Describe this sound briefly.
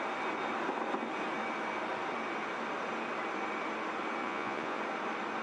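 Tobu 30000 series electric train heard from inside its motor car, running steadily at speed: an even rumble of wheels on rail and running gear, with a few faint steady tones in it.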